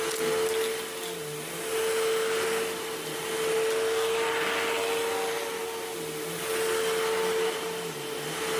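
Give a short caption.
Hoover WindTunnel 12-amp upright vacuum cleaner running while it is pushed back and forth over a rug.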